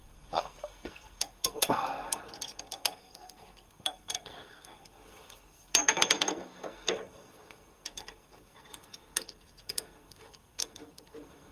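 Allen key and steel tool holder clicking and scraping as a turning tool is fitted and its set screws are worked: scattered small metallic ticks, with a louder clatter about five and a half seconds in.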